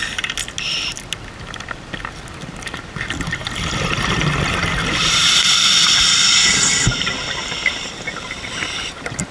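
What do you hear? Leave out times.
Scuba diver breathing underwater through a sidemount open-circuit regulator.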